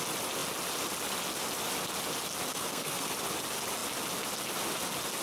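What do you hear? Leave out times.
A steady, even hiss with faint fine crackles, like light rain.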